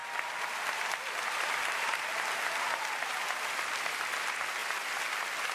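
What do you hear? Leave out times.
A large audience applauding.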